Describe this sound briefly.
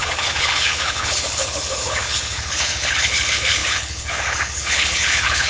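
Compressed-air blow gun blasting in one long hiss, blowing dust out of a scooter's opened CVT transmission housing.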